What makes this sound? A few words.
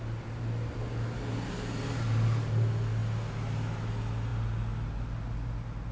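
road traffic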